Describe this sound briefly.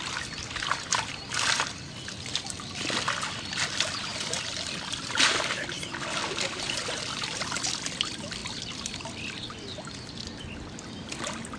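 Pond water sloshing and trickling as a cast net is gathered by hand in the water and lifted out.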